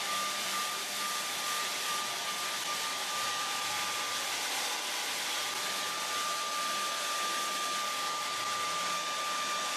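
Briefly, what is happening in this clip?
Handheld hair dryer running steadily, blowing on a wet acrylic-painted canvas to dry it. It makes an even rush of air with a thin, constant whine over it.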